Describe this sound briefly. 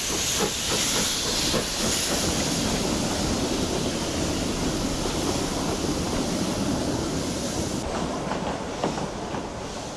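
Two narrow-gauge steam tank locomotives double-heading a departing train, with a loud hiss of steam from the open cylinder drain cocks over a rhythm of exhaust chuffs as they pull away.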